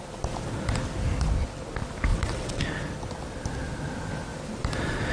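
Computer keyboard being typed on: a dozen or so short key clicks at an uneven pace.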